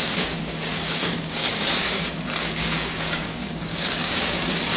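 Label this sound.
plastic bag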